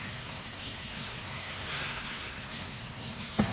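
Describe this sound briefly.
Outdoor ambience: a steady, high-pitched insect drone over a low background rumble.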